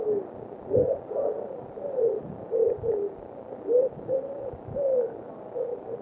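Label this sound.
pigeon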